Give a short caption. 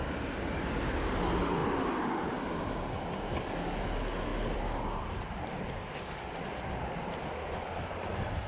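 Wind rushing over the microphone of a camera moving along a street, with road and tyre rumble that swells and fades.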